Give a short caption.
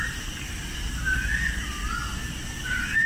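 A bird calling over and over.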